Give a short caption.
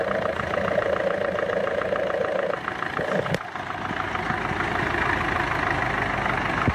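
Caterpillar D4 crawler engine idling steadily.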